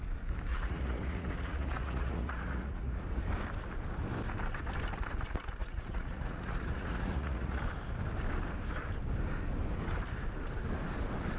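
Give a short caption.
Downhill mountain bike descending a dry, gravelly dirt trail: steady wind rush over the action camera's microphone, with tyres crunching over loose stones and many short rattles and knocks from the bike over bumps.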